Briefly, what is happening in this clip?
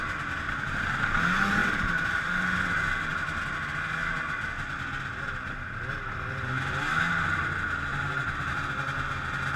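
Snowmobile engine idling steadily.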